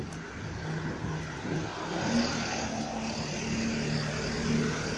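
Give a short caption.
Street traffic with vehicles driving past, including a city bus.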